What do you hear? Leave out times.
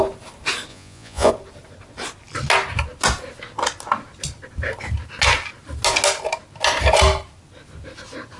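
Samoyed panting and sniffing, with irregular short knocks and scuffs as it noses and paws at a plastic block figure on the carpet.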